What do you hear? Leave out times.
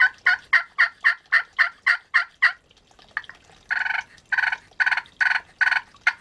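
Wet slate-surface pot turkey call played with a striker, making hen yelps.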